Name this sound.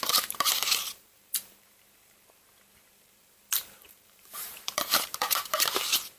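spoon scraping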